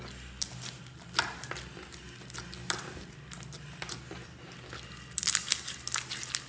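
Foam-bead slime (floam) crackling and popping as hands squeeze, pull and tear it, in scattered sharp crackles with a denser, louder run near the end. A faint low hum sits underneath.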